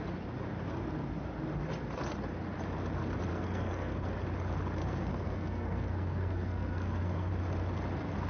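Steady low hum over a general background din, with a couple of short clicks about one and a half seconds in.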